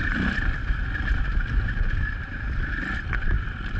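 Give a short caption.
KTM dirt bike engine running continuously under way on a gravel track, with a low rumble and a few brief louder surges along the way.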